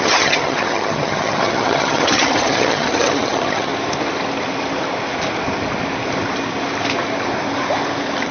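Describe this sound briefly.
Wind and choppy seawater rushing and splashing around a small sailboat under way.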